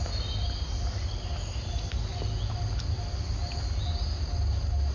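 Forest ambience: insects droning steadily, with a faint note repeating about three times a second and a few bird chirps. A low rumble sits underneath, and there are a couple of short clicks.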